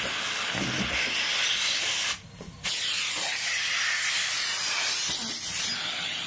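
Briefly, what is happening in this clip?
Numatic Henry canister vacuum cleaner running, a steady rushing suction hiss through its hose nozzle.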